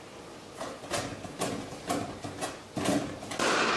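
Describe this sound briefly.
Scattered thumps and knocks of a cat leaping and landing on a bed while batting at a balloon.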